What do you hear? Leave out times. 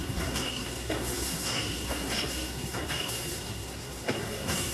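CNC sheet-metal cutting machines working steel plate: steady machine noise and hiss.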